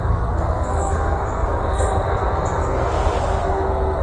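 Steady rushing wind noise on the microphone in an open field, with a few faint, high, short bird chirps.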